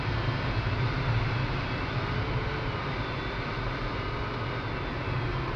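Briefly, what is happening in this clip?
Steady rush of airflow over a glider's canopy as it circles in a thermal, with a faint variometer tone that slides slowly up and down in pitch as the climb rate changes.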